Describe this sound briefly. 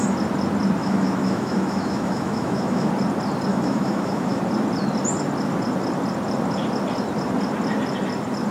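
Insects trilling in a steady, high-pitched, finely pulsing buzz.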